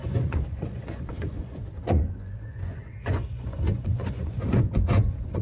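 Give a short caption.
Irregular clicks, knocks and scrapes of plastic and metal as a Honda Odyssey sliding-door latch assembly and its plastic cover are worked by hand into the door cavity, over a steady low hum.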